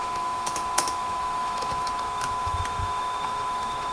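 Computer keyboard keys clicking faintly as a username and password are typed, with one sharper keystroke about half a second in, over a faint steady tone.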